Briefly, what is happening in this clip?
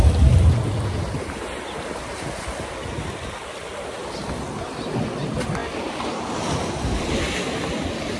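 Ocean surf washing over a rock shelf, with wind buffeting the microphone.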